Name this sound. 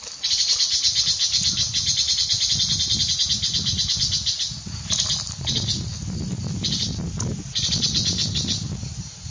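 animal call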